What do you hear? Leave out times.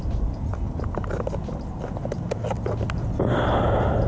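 Close handling noise as fingers work a foil-wrapped fish head: scattered small crinkles and clicks of the aluminium foil.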